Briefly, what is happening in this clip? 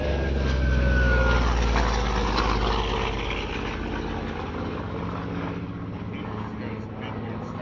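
Propeller-driven warplanes making a low flyby.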